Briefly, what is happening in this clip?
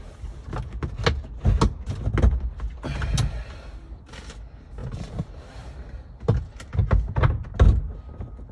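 Irregular clicks, knocks and light rattles of hands working a car's gear shift assembly into place.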